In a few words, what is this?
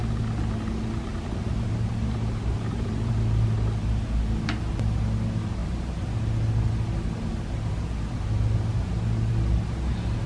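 hum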